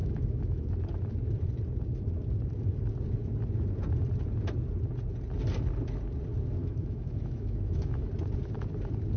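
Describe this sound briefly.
Inside a car driving on a wet dirt road: a steady low rumble of tyres and road noise, made rough by the car's stiff sports suspension.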